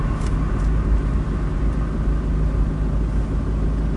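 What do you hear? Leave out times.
Road and engine noise inside a moving car.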